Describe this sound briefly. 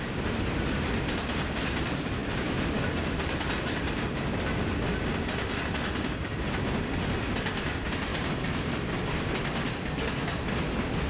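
Freight train's covered hoppers and boxcars rolling past, steel wheels running on the rails in a steady, loud noise.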